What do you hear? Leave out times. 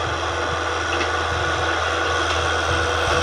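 Kubota M6040 tractor's four-cylinder diesel engine running steadily under load while pulling a disc harrow, growing gradually louder.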